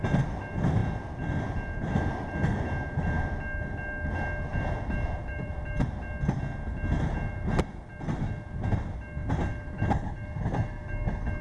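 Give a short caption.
CN freight train cars rolling past: a steady run of wheel clacks over rail joints and the junction's crossing diamond, with a steady high-pitched ringing tone throughout.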